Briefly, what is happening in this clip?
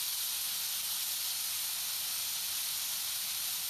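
Masala-coated fish slices sizzling in shallow oil in a frying pan.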